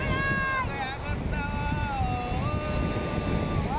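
A high voice holding long, drawn-out notes, several in a row with short glides in pitch between them. Wind rumbles on the microphone throughout.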